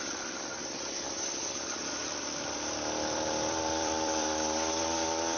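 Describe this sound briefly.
42cc Homelite chainsaw engine powering a motorized bicycle through a friction drive, its revs rising and falling with the throttle.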